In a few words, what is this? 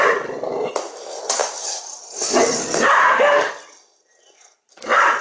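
dog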